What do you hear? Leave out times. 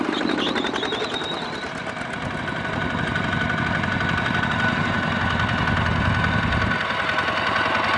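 Single-cylinder diesel engines of two-wheel walking tractors chugging under load as several, pulling loaded trailers, pass one after another. The sound swells and fades as each goes by.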